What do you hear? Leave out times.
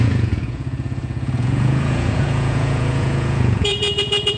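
Motorcycle engine revving.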